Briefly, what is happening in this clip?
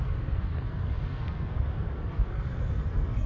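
Wind buffeting the microphone as a steady low rumble.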